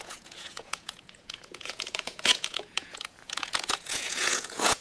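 Fingers prying and picking at the snap-on lid of a plastic deli cup: irregular crinkling and clicking of the plastic, in short bursts, louder about halfway through and again near the end.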